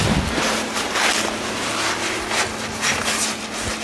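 Soft shuffling and rustling of a person moving on dry grass and handling a pony cart's wheel: a handful of faint scuffs spread over a few seconds, after a low rumble in the first half second.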